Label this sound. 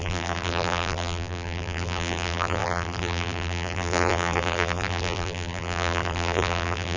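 sea waves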